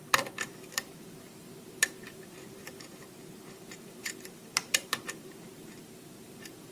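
Small, irregular metallic clicks of a lock-pick hook working the pins of a brass 5-pin Mallen cylinder held under a tension wrench, with the core in a false set; a quick run of clicks comes about four and a half seconds in.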